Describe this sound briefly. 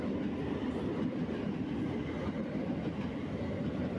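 Container wagons of a long intermodal freight train rolling past close by: a loud, steady noise of steel wheels running on the rails.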